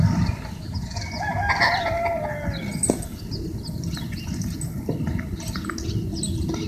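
A rooster crows once about a second in: a drawn-out call that sinks in pitch toward its end. A sharp click comes right at the start, and a low steady rumble runs underneath.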